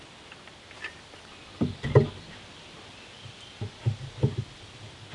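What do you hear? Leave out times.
Wooden board knocking against a plywood wall as it is set and pressed into place by hand: a handful of irregular knocks and thumps.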